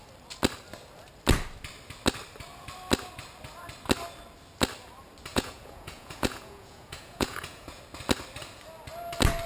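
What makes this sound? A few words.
paintball marker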